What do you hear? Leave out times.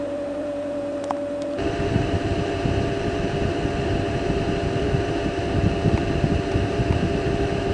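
Cooling fan of a Systron Donner Model 7015 frequency counter running with a steady hum.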